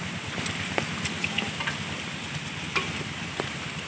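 Many live climbing perch (koi) wriggling and splashing in a shallow basin of water as hands stir through them: a steady crackling patter with scattered sharp clicks.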